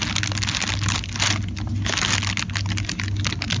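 Cellophane wrapping on a packaged paper lantern crinkling as it is handled, a dense run of crackles that starts suddenly and keeps going, over a steady low hum.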